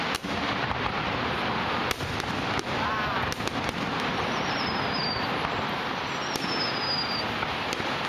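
Aerial fireworks bursting: about eight sharp bangs at irregular intervals, over a steady rushing noise. Two high whistles fall in pitch in the second half.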